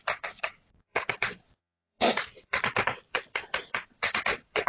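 Chalk tapping and scratching on a blackboard in quick, irregular strokes, sped up, with silence between the strokes.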